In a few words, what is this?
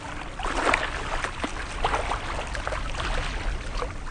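sea waves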